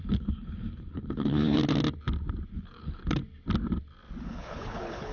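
Wind buffeting the microphone and water rushing and hissing past a racing yacht heeled in choppy water, with several sharp knocks. The buffeting is loudest about 1.3 to 2 seconds in, and an even hiss of spray takes over from about 4 seconds in.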